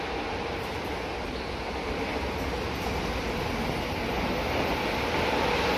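Renfe AVE high-speed train, two coupled units, running past the platform: a steady rushing rail noise with a constant hum under it.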